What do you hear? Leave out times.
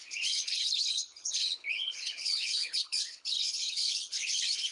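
A group of peach-faced lovebirds chattering together in rapid, high, shrill chirps, in stretches broken by brief pauses, with a flutter of wings.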